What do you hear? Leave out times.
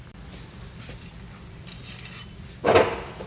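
Light metallic clinks and clicks of an engine oil pump and its steel bolts being handled and fitted onto the crankshaft main bearing cap.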